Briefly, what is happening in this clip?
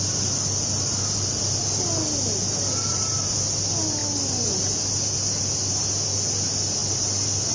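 Steady high-pitched chorus of summer cicadas, with faint distant voices calling out a few times and a low steady hum underneath.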